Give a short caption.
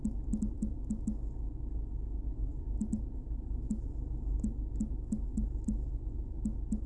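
Fingertips tapping on a smartphone touchscreen held close to the microphone: irregular quick clusters of light taps with short pauses, over a low steady hum.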